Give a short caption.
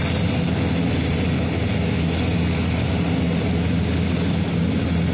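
AVIC AC313 heavy helicopter running on the ground with its main rotor turning: a loud, steady rumble and whine from the turboshaft engines and rotor, holding an even level with no change in pitch.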